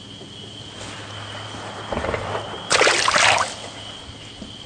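Walleye dropped back into the lake: a short splash about two and a half seconds in, just after a softer rustle of water. A steady high chirring of crickets runs underneath.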